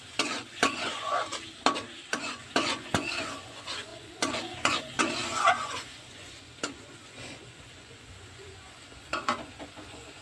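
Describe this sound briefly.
Metal spatula scraping and knocking against a metal kadai as green peas are stirred into spice paste frying in oil, with a sizzle underneath.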